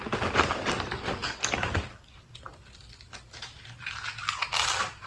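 Barbecue potato chips being crunched and chewed close to the microphone, with the chip bag crinkling as a hand reaches in. The crunching dies down about halfway through, then comes back with a fresh mouthful.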